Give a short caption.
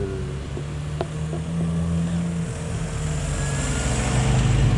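A line of modern MINI cars drives slowly past one after another, their petrol engines running at low revs with the revs rising and falling as each one pulls through.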